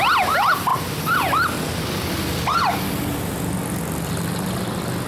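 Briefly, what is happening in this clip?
A long column of touring and cruiser motorcycles riding past in a steady, loud mass of engine rumble.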